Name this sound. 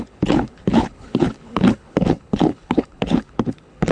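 hive tool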